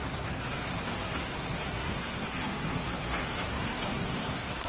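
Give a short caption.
Steady light rain, an even hiss with scattered sharp drips.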